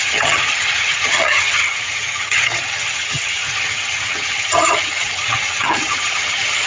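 Shrimp and string beans sizzling in a frying pan while a metal spatula stirs them, with a steady hiss and a few scrapes and knocks of the spatula against the pan.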